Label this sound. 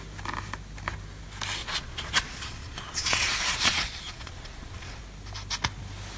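book pages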